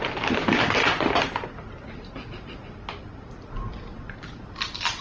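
Plastic crisp bag rustling and crinkling as a hand reaches in, then near the end a potato crisp crunching as it is bitten.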